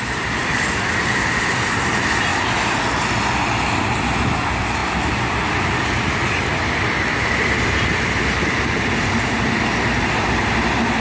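Steady road traffic noise from a busy highway. A deeper engine note joins for a few seconds past the middle.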